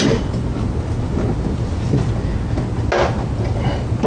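Flathead screwdriver prying a strut tower brace down onto the strut tower studs: three sharp metal-on-metal clicks, one near the start, one about three seconds in and one near the end.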